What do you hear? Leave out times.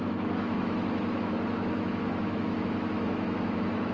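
Tour boat's engine running with a steady drone, growing gradually louder.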